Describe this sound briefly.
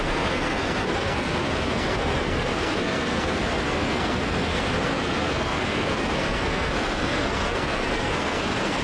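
Mountain brook water rushing down a granite chute into a plunge pool: a loud, steady wash of white water.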